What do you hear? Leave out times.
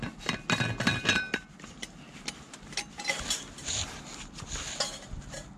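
Stainless-steel vacuum flask and its metal cup being handled.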